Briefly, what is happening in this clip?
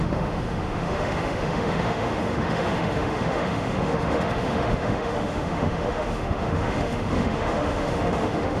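A freight train of intermodal container well cars rolling past at speed: the steady noise of steel wheels running over the rails, with the clatter of the cars going by.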